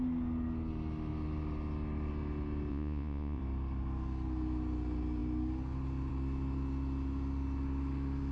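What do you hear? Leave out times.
Boat motor running under way at a steady high speed, a loud constant drone.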